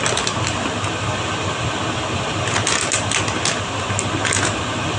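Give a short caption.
Irregular light clicks and taps over a steady low hum.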